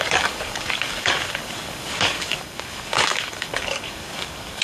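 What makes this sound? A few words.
snapping twigs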